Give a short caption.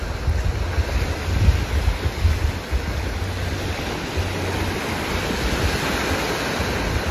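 Small sea waves washing in and drawing back over a sandy beach, with wind buffeting the microphone in gusts.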